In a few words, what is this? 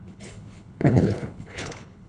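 engine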